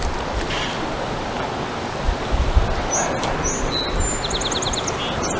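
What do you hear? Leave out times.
Steady rush of river current, with a few short splashes from a hooked spring chinook salmon thrashing at the surface while it is played from the bank.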